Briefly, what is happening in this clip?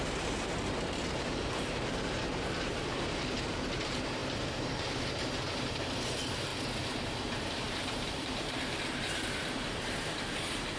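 Railway passenger coaches rolling past close by, their wheels clacking over rail joints in a run of clicks.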